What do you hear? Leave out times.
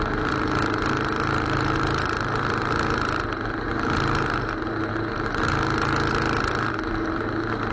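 Motorcycle engine running steadily while riding along a road, its pitch shifting a little with speed, over a constant hiss of wind and road noise.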